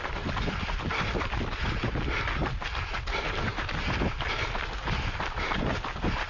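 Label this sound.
footsteps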